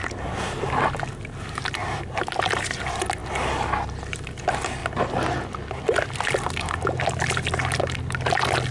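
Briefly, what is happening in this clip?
Hands squeezing and swishing red dirt in a basin of thick muddy water.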